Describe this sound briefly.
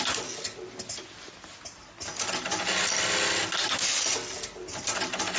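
Sakura-Stitch S-254 automatic two-needle belt loop attaching machine tacking belt loops onto jeans.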